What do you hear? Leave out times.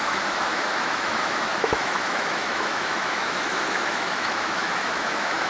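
Steady rushing of running water from a stream or small waterfall, even throughout.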